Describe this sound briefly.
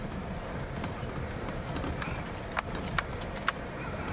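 Steady rumble of a vehicle driving over a potholed, broken gravel road, heard from inside the cab.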